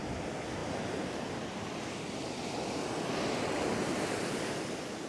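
Ocean surf breaking and washing up a sandy beach: a steady wash that swells louder around three and a half seconds in as a wave runs up the shore.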